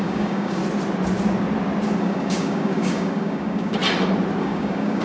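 A steady low mechanical hum, with a few faint brief scrapes and a short swish about four seconds in.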